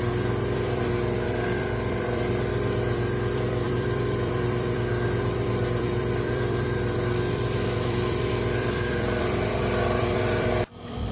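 Newly fitted hermetic refrigerator compressor running steadily just after switch-on while being charged with refrigerant: a continuous, even motor hum with several steady tones. It cuts off abruptly near the end.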